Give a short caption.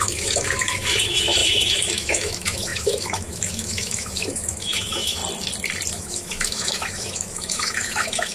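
Tap water running into a glass bowl of raw goat meat in a stainless steel sink, with irregular splashing as a hand rubs and turns the pieces to wash them.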